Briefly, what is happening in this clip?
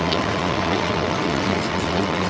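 A John Deere farm tractor's engine running steadily, heard close from the operator's seat, its note shifting a few times.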